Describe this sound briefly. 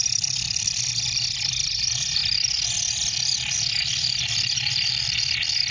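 A brood of kingfisher nestlings in their nest burrow calling noisily, a dense, continuous chorus of high, rapid calls: food begging as a parent brings in a fish.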